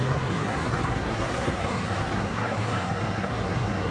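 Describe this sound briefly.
Fire engine's engine running steadily close by: a loud, constant drone with a low hum underneath.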